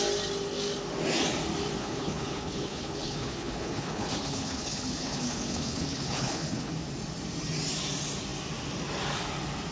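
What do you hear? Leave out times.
Slow-moving road traffic: car and motorcycle engines running close by over a steady hum and hiss, with a louder pass now and then.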